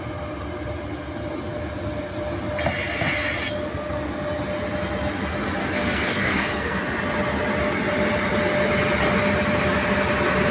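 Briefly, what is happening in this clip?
ЭП1 AC electric passenger locomotive hauling a train of passenger coaches past at speed, growing steadily louder as the coaches roll by. Over the rumble of wheels on rail there is a steady hum.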